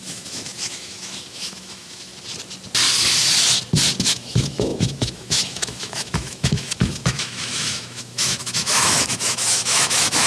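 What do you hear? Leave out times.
Hands smoothing and rubbing a sheet of canvas down onto glue-coated wooden tambour slats, a rough brushing sound in repeated strokes, laying the cloth backing that holds the slats together.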